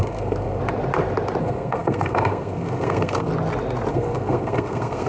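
A clear plastic bag of small parts being handled, crinkling and rustling in irregular crackles, with a few sharper clicks about one to two and a half seconds in. A steady low hum runs underneath.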